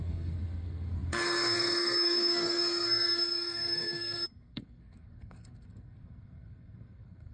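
A loud, steady buzzing tone made of several fixed pitches, about three seconds long, starting and stopping abruptly, followed by a single click.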